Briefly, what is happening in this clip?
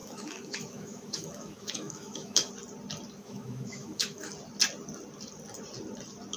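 Close-up crunching and chewing of crispy fried egg chicharon chips: a string of sharp, irregular crackles.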